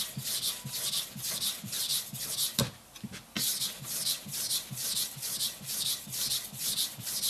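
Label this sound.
knife sharpening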